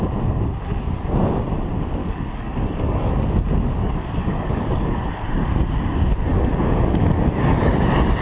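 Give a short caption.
Wind buffeting the microphone of a chest-mounted action camera on a moving bicycle, a loud, steady rumble.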